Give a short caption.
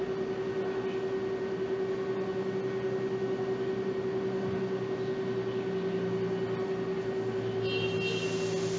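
Motoman HP6 industrial robot arm running through its motions: a steady machine hum with a constant tone, its lower drone swelling and easing as the arm moves.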